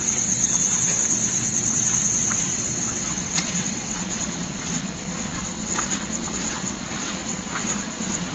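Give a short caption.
Night insects chirring in a steady, high, finely pulsing chorus.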